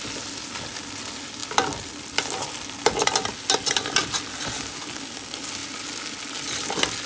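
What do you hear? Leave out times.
Chopped okra frying in oil in a stainless steel pot, sizzling steadily, while a metal spoon stirs it and scrapes and clicks against the pot.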